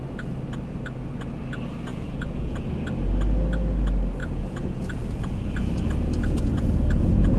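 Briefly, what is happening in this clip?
Car's turn-signal indicator ticking steadily inside the cabin, heard over a low engine hum.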